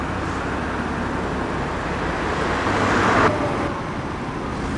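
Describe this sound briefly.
A run of short clips of diesel vehicles at a town centre and a station.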